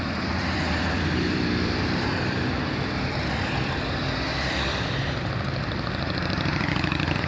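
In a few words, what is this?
motorcycle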